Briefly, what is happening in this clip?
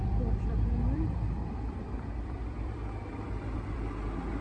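Diesel tractor engines running steadily as a line of tractors drives slowly past, with short horn toots.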